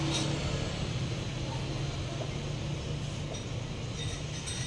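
A steady low mechanical drone, easing off slightly over the few seconds, with a few light clicks near the start and near the end.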